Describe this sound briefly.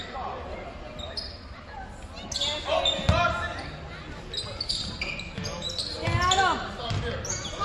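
Basketball game in a gym: a ball bouncing on the hardwood court amid voices of players and spectators calling out, echoing in the large hall.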